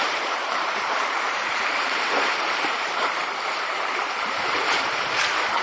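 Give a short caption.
Small lake waves lapping at the shore.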